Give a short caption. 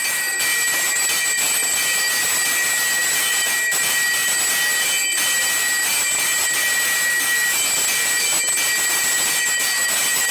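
Temple aarti instruments (bells, gongs and drums) played together in a loud, unbroken din, with the steady ring of bells above it.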